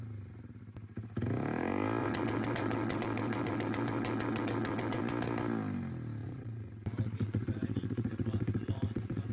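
Motorcycle engine with an aftermarket exhaust, revved on the stand. It drops to idle, is revved up hard about a second in and held high for about four seconds, then falls back to an uneven, pulsing idle.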